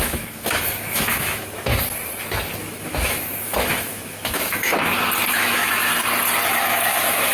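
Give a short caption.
Several short knocks and handling noises.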